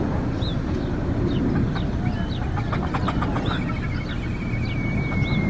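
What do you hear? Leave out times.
Free-roaming chickens making short high chirps and clucks over a steady low rumble.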